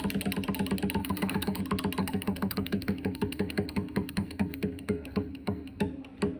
Sound effects > Other mechanisms, engines, machines
Wheel of fortune HZA
Actual wheel of fortune spinning and slowing down. Stereo recording using iPhone 16.
spinning, rattle, wheel-of-fortune